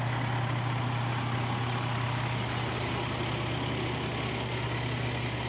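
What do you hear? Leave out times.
Fire engine's diesel engine idling as the truck creeps past at close range.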